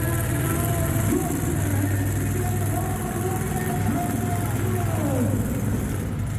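Monster truck engine running steadily at low revs, with a voice over it that rises and falls in pitch.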